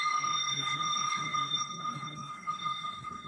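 A metal meditation bell struck once with a wooden striker, ringing on with several clear steady tones that fade slowly.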